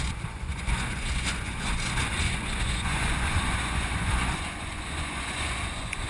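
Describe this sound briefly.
Wind buffeting an action-camera microphone in a steady low rumble and hiss.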